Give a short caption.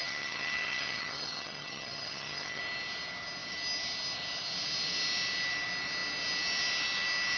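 Jet airliner engines running on the airfield.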